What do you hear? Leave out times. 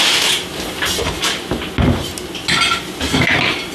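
Plastic packing wrap crinkling as it is pulled away.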